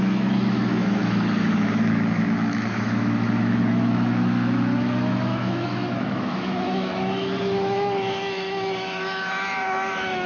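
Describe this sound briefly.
Several pickup-truck race engines running hard on a dirt oval, continuous and loud. Their pitch rises and falls as the trucks accelerate down the straights and lift for the turns.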